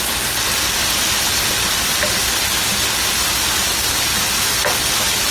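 Shrimp sizzling steadily in garlic butter and lemon in a pan, with a faint tap about two seconds in and a sharp clack near the end as the wooden spoon knocks the pan.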